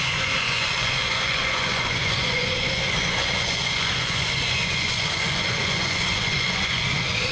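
Jet engines of several military jets running on the runway: a steady roar with a high, even whine over it.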